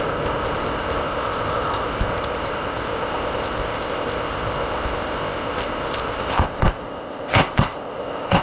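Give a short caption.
Trading cards being handled, with light rustles and scattered soft clicks over a steady low hum.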